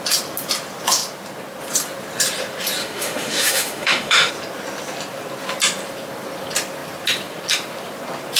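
Crunching and chewing of crisp green mango close to the microphone: a string of sharp, irregular crunches, the loudest two about three and a half seconds in.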